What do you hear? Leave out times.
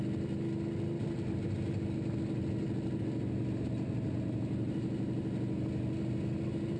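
Dirt-track race car's engine, heard from inside the car, running loud and steady at moderate throttle.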